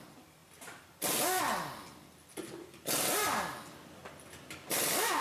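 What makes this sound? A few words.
power tool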